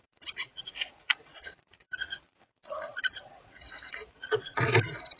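Northern cardinals at a feeder tray of sunflower seeds: short clusters of sharp, high clicks and ticks, several a second, with a heavier knock about four and a half seconds in.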